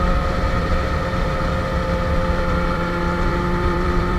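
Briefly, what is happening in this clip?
Motorcycle engine running at steady cruising revs over low wind rumble on the microphone.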